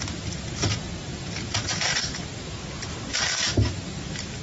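Megaminx puzzle faces being turned through a short move sequence: a handful of faint plastic clicks and snaps as each face turns and settles.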